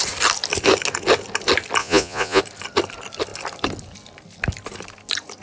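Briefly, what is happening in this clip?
Crispy fried chicken crust being bitten and chewed close to the microphone: dense crackling crunches.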